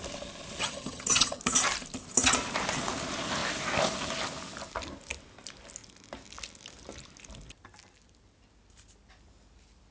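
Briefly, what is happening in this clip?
Vegetables sizzling in a stainless steel sauté pan while being stirred and tossed, with irregular clicks and knocks of a spatula against the pan.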